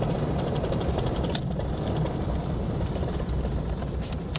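Swapped-in mechanical 12-valve Cummins diesel heard from inside the cab while driving, its low running sound easing off as the engine dies again, cause not yet known. A few sharp clicks sound over it.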